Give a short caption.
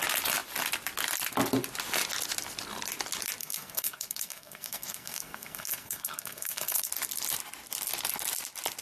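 Plastic mailer bag being cut open with scissors and its plastic inner wrapping pulled out by hand: continuous, irregular crinkling and rustling of plastic, with sharp crackles and some tearing.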